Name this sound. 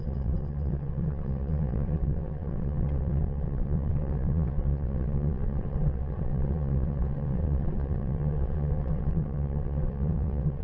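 bicycle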